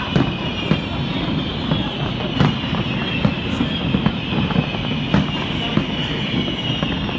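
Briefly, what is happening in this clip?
Fireworks display bursting.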